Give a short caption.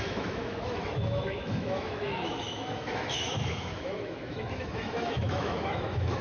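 Squash rally.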